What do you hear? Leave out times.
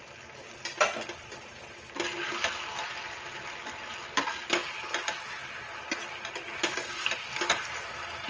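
A spoon stirring vegetable manchurian in a steel pan, clinking and scraping against the metal over a steady sizzle of the sauce.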